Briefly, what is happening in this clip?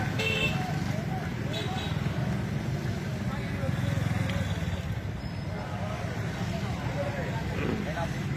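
Outdoor street sound: people's voices over a steady rumble of vehicle engines.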